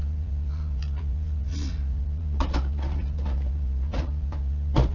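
Makeup products being rummaged through and handled, giving a few light clicks and knocks, the sharpest near the end, over a steady low hum.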